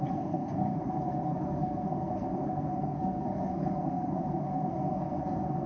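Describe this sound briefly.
Steady cabin noise of a jet airliner in cruise: the even drone of the engines and airflow, with a steady hum on top and no change in level.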